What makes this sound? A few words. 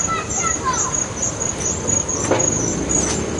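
cricket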